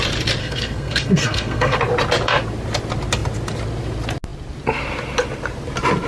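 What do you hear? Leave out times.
Scattered small clicks, taps and short rattles of hands and a screwdriver working on the internal parts of a mid-2011 Mac mini during reassembly, heard over a low steady hum.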